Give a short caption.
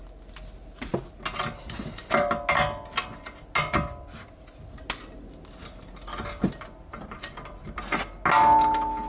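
Hand ratchet clicking in short runs as it backs a nut off the rear strut's upper mounting bolt.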